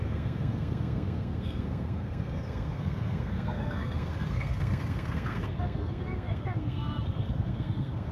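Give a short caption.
Steady low rumble of street traffic and vehicle engines, with scattered faint voices of people talking.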